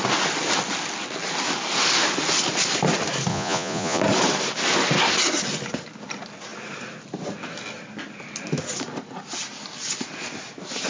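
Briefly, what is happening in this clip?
Hands rummaging through foam packing peanuts in a cardboard shipping box.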